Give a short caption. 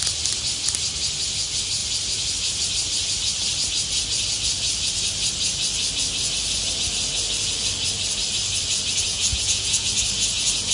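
Cicadas singing.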